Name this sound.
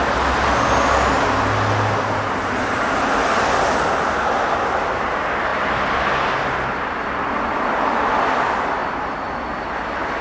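diesel locomotive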